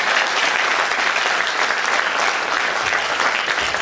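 An auditorium audience applauding steadily, a dense crowd of hand claps that begins to thin out near the end.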